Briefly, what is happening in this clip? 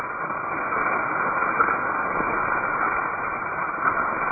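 Dried chillies, garlic, ginger and lemongrass sizzling in hot oil in a stainless steel wok as a metal spatula stirs them.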